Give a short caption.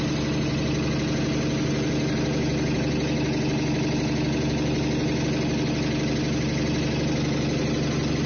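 High-pressure (up to 400 bar) belt-driven piston air compressor running steadily, a loud continuous mechanical clatter over a low, even hum.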